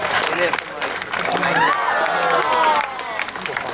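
Indistinct talking, with scattered sharp clicks throughout.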